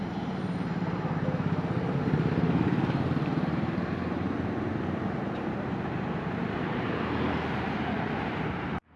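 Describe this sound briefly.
Steady motor vehicle and road traffic noise.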